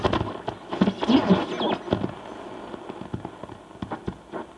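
Shortwave static from the loudspeaker of a 1937 Philips 461A valve radio as it is tuned between stations: irregular crackles and clicks, short whistling glides and snatches of broadcast sound.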